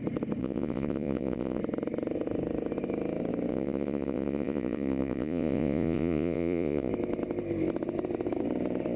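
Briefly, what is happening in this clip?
1987 Yamaha YZ490's single-cylinder two-stroke engine being ridden hard on a motocross track, its pitch rising and falling over and over as the rider opens and closes the throttle and shifts.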